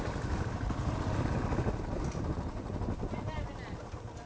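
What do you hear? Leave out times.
Royal Enfield Classic 350's single-cylinder engine running at low speed on a rough dirt track.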